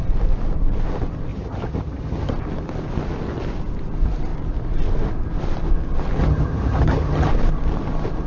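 Wind buffeting the microphone, with the low, steady idle of a GMC 1500 pickup's engine underneath.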